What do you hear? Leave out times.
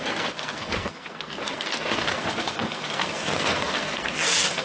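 Heavy plastic shrink wrap crinkling and rustling as it is pulled off a boat's hull and gathered up, with a few louder bursts of crackling.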